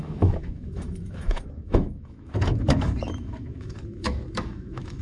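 A Ford pickup's door opening and shutting with thunks and keys jangling, followed by a string of sharp knocks and clicks over a low rumble that drops away near the end.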